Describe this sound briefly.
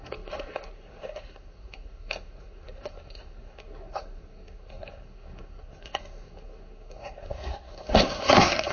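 A LEGO set's cardboard box being opened by hand.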